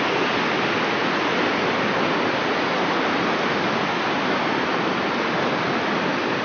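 Steady, even hiss of outdoor ambient noise, unchanging and with no distinct events.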